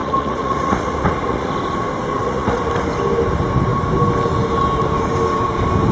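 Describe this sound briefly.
NS Sprinter Lighttrain electric multiple unit running along the station track, its traction motors giving a steady whine that falls slightly in pitch over a low rumble.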